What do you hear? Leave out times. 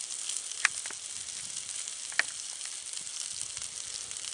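A thick rib steak sizzling steadily on a grill plate over hot coals in a folding camp stove, with a few sharp pops.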